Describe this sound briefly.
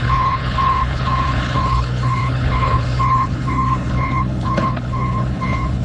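Cat 303E mini excavator's travel alarm beeping repeatedly while the machine tracks along a gravel drive, over the steady running of its diesel engine.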